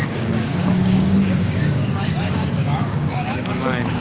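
A vehicle engine running steadily at low revs, with people talking nearby.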